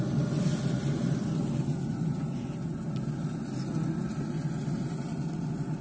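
Pit Boss pellet grill running with steaks flaming on the grate: a steady rumble from its fan and fire, with a constant high hiss over it.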